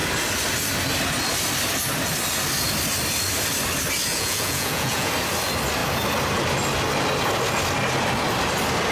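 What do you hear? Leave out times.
Florida East Coast Railway freight train of hopper cars rolling past close by.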